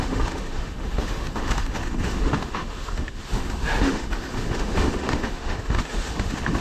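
Cube Stereo Hybrid 160 e-mountain bike descending a rocky trail at speed: tyres clattering over stones and the bike rattling with many irregular knocks, over a steady rumble of wind on the microphone.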